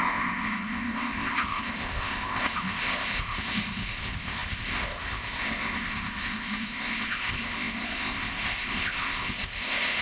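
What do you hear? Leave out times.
Race car engine running hard on a mountain hill climb.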